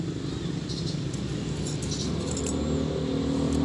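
A motor vehicle's engine running close by, a steady hum whose pitch rises slightly about halfway through, with a few light clicks above it.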